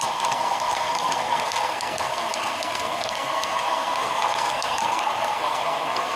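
Model train running along the track of a model railway, a steady hum with scattered sharp clicks as its wheels pass over the rail joints.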